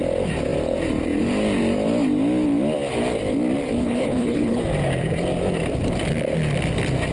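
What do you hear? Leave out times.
Kawasaki KX450F motocross bike's single-cylinder four-stroke engine revving hard on a lap, its pitch rising and falling again and again as the rider opens and shuts the throttle and shifts.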